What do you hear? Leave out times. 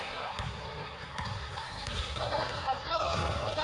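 A basketball bouncing on a wooden gym court during play, with players' voices calling out indistinctly throughout and a few brief high squeaks.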